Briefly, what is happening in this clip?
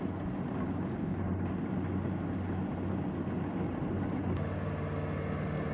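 Kubota DC-70 rice combine harvester running steadily as it cuts rice, its diesel engine holding a constant note under load.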